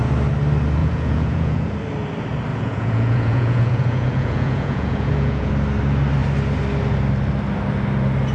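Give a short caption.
Highway traffic: semi-trucks and cars passing, with diesel engines droning under steady tyre noise.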